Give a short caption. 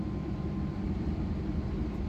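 Scania N94UB single-deck bus under way, heard from inside the saloon: the rear-mounted diesel engine runs with a steady low drone, mixed with road and body noise.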